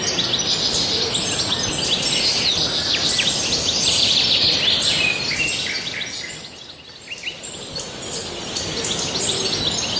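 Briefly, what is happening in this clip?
Looped birdsong ambience: birds chirping over a steady high hiss.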